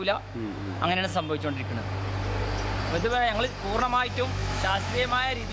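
A car engine runs with a low, steady rumble that grows louder about halfway through as the car comes up close, under men talking.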